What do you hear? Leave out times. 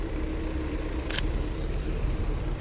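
A car engine running steadily nearby, a low rumble with a steady hum.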